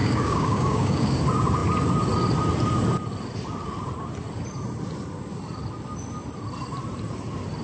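Outdoor insect chorus: a high, pulsing trill with short chirps repeating about twice a second, over some wavering whistle-like calls. A low background rumble drops away suddenly about a third of the way in.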